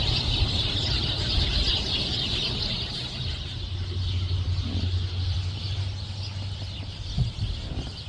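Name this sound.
birds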